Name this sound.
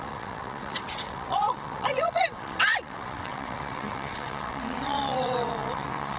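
traffic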